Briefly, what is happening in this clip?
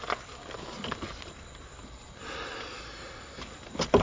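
A run of irregular thuds, knocks and scraping.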